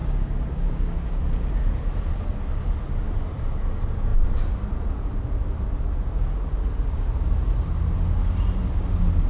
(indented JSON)
{
  "title": "stuttgart, dorotheenstraße",
  "description": "kopfsteinpflaster, nasse strasse, wenig verkehr, parkende fahrzeuge, türenschlagen, mittags\nsoundmap d: social ambiences/ listen to the people - in & outdoor nearfield recordings",
  "latitude": "48.78",
  "longitude": "9.18",
  "altitude": "252",
  "timezone": "GMT+1"
}